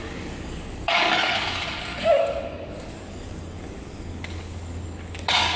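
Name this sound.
coins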